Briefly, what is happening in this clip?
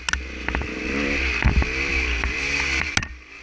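Dirt bike engine running under load, its pitch rising and falling with the throttle, with frequent sharp knocks and rattles.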